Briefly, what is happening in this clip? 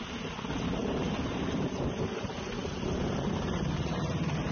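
Sikorsky UH-60 Black Hawk military helicopter passing low overhead, its rotor and engines loud and steady.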